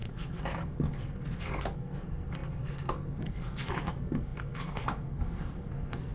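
Tarot cards being slid out of a fanned spread on a cloth-covered table and gathered in the hand: soft, irregular card rustles and flicks, several a second.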